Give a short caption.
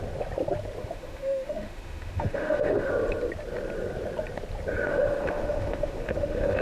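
Muffled underwater sound from a camera held below the surface among swimmers: water swishing and gurgling from kicking and arm movements, with recurring dull hums and a few short knocks.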